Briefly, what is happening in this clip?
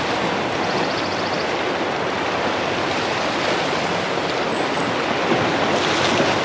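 Steady, even rush of small waves washing on the shore.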